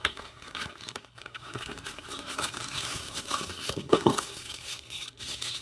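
Clear plastic bag crinkling and rustling as a hard glasses case wrapped in it is handled and pulled out of shredded paper box fill, with irregular sharp crackles throughout.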